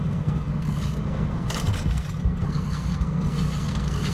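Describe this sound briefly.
Outboard motor running steadily at trolling speed, a constant low drone, with irregular bursts of hissing wind and water noise over it.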